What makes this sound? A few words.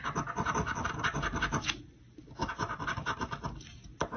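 scratch-off ticket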